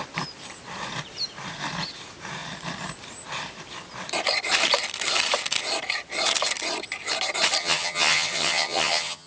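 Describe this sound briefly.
A knife carving feather-stick curls off a dry kindling stick in repeated short strokes.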